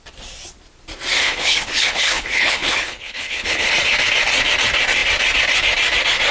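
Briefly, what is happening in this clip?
Diamond hand pad rubbed quickly back and forth along the edge of a cured concrete worktop, an even, rhythmic scraping as the sharp edge is rounded off.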